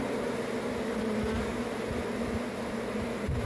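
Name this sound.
honeybees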